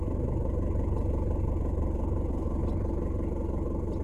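Vehicle engine running steadily, a constant low rumble.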